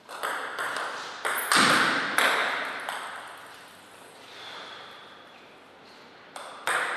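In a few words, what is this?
table tennis ball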